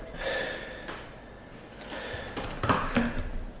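A man breathing hard in gasps and exhales while straining through a set of back-exercise reps, with a few faint taps.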